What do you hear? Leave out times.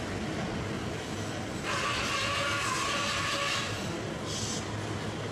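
Steady rumble of fish-processing-room machinery.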